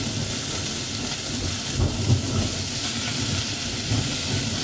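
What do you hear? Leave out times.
Thin slices of pork sizzling steadily as they fry in a nonstick pot.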